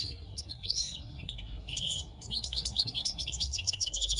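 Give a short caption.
Caged wild-caught European goldfinch singing.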